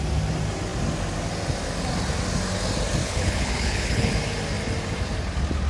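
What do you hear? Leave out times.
Outdoor street noise.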